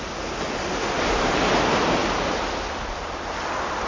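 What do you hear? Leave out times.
Small waves washing onto a sandy beach.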